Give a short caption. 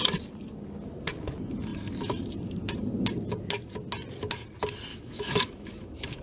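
Logs being handled and stacked into a log wall: irregular knocks of wood on wood, with scraping as the logs are pushed into place between the upright stakes.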